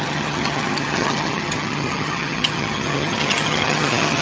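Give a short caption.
Steady street traffic noise: the rumble of car engines and tyres on the road.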